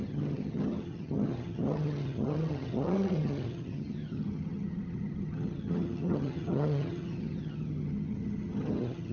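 2008 Triumph Daytona 675's three-cylinder engine running, revved in repeated quick throttle blips that rise and fall in pitch, settling to a steady idle for a second or so in the middle.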